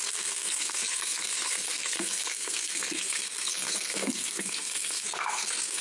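Sliced onions, bay leaves and green chillies frying in oil in a metal pot: a steady sizzle, with the spatula scraping and knocking against the pot a few times as it stirs.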